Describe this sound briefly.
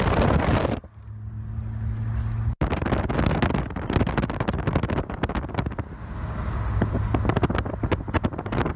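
Wind rushing and buffeting over a phone microphone held at the window of a moving car, mixed with road and engine noise.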